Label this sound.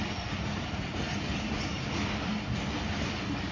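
passenger train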